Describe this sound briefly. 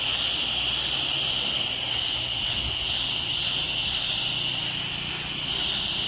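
Steady hiss of a wide fan spray from a pressure-washer gun and wand as it wets vinyl house siding.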